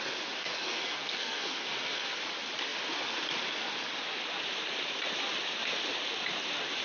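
Muddy floodwater rushing and churning in a fast, turbulent flow: a steady rushing noise, with a few brief sharp ticks of splashing.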